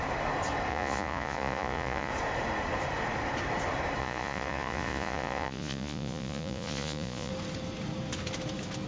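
Steady running noise of a train heard from inside the carriage, a dense rumble with a faint high whine. About five and a half seconds in it cuts off suddenly and gives way to a different, quieter steady hum with a faint low tone.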